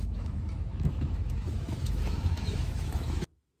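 Loud, uneven low rumble of wind and handling noise on a handheld phone microphone carried while walking outdoors. It cuts off suddenly about three and a half seconds in.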